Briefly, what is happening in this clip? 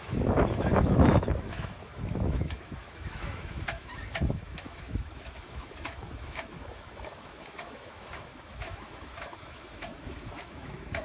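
Wind buffeting the microphone over the rush and splash of water along the hulls of a Farrier 720 trimaran sailing at about six knots, rising and falling unevenly.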